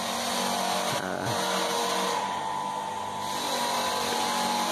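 Small air compressor's motor running steadily: an even hum with a hiss over it. A brief voice is heard about a second in.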